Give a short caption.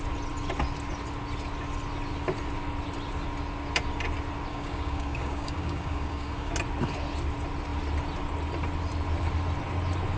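Scattered clicks and clinks of hand tools and metal parts as a car seat's bolts are started and tightened, over a steady low hum.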